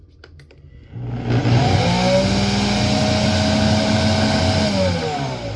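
Motor of a nutribullet Full Size Blender Combo 1200W running with an empty jar on its low setting. After a click, it spins up about a second in, runs at a steady high whine, then winds down near the end.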